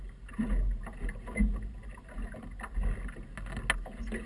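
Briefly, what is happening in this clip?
Choppy river water slapping and splashing against the hull of a small motorboat: irregular knocks and splashes over a low rumble.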